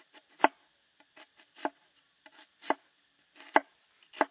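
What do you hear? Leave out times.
Cleaver chopping an onion on a wooden cutting board.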